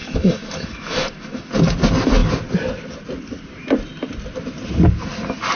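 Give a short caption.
Scattered clicks and knocks of a socket and short extension being worked onto an engine oil pan's drain plug.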